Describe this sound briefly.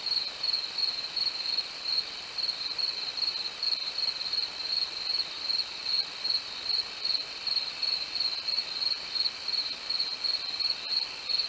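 Crickets chirping steadily at night: a high, evenly pulsing chirp that keeps on without a break.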